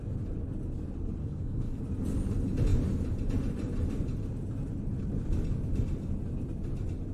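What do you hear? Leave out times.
MAZ-103 city bus driving, heard from inside the passenger cabin: a steady low engine and road rumble, with a few brief knocks and rattles.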